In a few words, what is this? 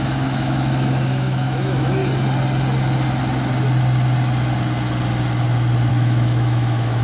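tractor engine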